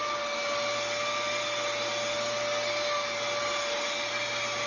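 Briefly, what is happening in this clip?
Air-powered random orbital sander with a 3M Hookit pad and 600-grit paper running steadily with a high whine, scuffing the painted surface of a fiberglass truck cap to prepare it for paint.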